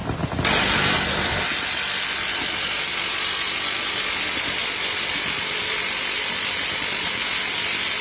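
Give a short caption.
Six-barrelled electric minigun firing one long continuous burst, its shots so fast they merge into a steady buzzing stream.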